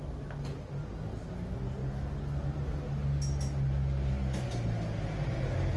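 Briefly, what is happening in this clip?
Street traffic.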